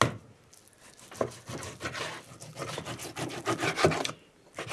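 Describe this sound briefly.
Kitchen knife slicing raw meat into chunks on a wooden cutting board.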